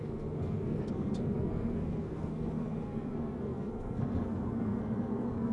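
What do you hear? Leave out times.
Cabin noise inside a moving Scion tC.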